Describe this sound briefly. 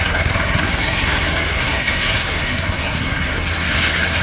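Helicopter's rotor and engine running steadily as it settles onto the ground and idles there.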